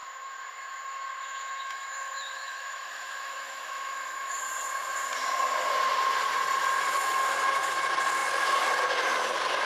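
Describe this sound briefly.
Colas Rail Class 70 diesel locomotive with its GE PowerHaul V16 engine, approaching at the head of a sleeper train.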